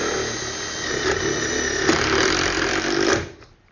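Impact driver running steadily with a high whine as it drives a screw to fasten the top roller bracket of a garage door, stopping about three and a half seconds in.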